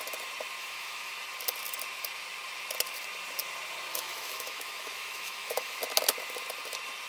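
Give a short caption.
Plastic clicks and clatter from the Dell Inspiron Mini 10 netbook's case parts being handled and pressed back into place, over a steady background hiss.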